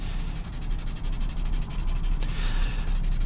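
Paper blending stump rubbing over sanguine (red chalk) on paper in a steady, scratchy back-and-forth, spreading the chalk into a thin, transparent layer.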